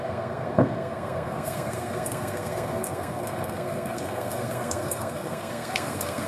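Chicken wings sizzling in hot oil in a frying pan as they are dropped in. Crackling and popping start about one and a half seconds in and keep coming irregularly over a steady background hum, after a single knock about half a second in.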